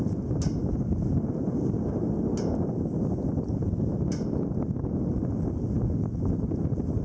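Steady wind noise buffeting the microphone on the open deck of a sailing ship, with three brief high clicks about two seconds apart.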